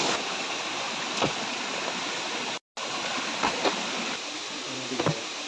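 Steady rush of river water tumbling over rocks at a small waterfall, with three sharp knocks scattered through it. The sound cuts out for a moment about halfway.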